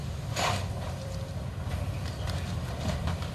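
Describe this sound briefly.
Hydraulic excavator's diesel engine running steadily under load, with several crashes and clanks of brick and timber debris as the building is torn down.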